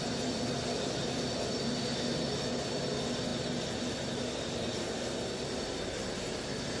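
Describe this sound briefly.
CNC vertical turning lathe cutting a large forged steel ring, the carbide insert turning the bore as the table spins.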